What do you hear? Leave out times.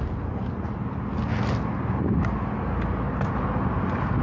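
Air rifle being handled and cocked.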